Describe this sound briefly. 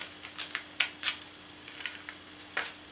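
Pre-cut cardstock pieces being pushed out of a die-cut sheet and bent along their pre-folded creases.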